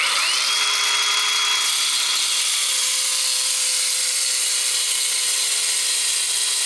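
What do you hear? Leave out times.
Cordless Hilti angle grinder with a diamond disc cutting granite.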